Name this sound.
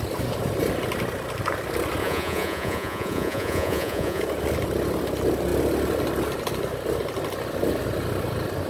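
motorcycle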